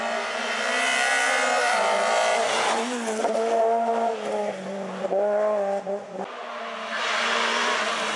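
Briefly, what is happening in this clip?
Small hatchback rally cars driven hard through tight tarmac corners one after another, their engines revving up and falling back between gearshifts, with tyre squeal.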